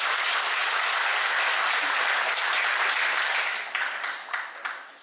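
Audience applauding, dying away into scattered claps after about four seconds.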